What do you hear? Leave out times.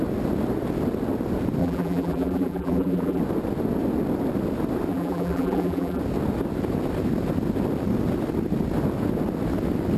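Steady wind rush over a helmet-mounted GoPro's microphone while riding a Honda VFR750 V4 motorcycle at road speed, with the bike's engine running beneath it.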